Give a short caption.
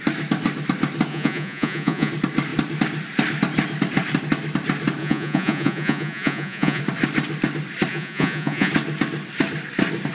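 Aztec dance drumbeat and the dancers' ayoyote seed-pod ankle rattles shaking with their stamping steps, a fast, even beat that keeps going steadily.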